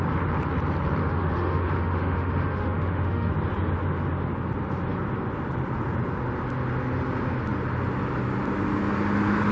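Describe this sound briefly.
Road traffic running in a steady stream of cars and trucks.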